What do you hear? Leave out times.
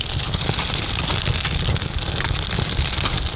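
A knife scraping and clicking against wood in a few sharp strokes.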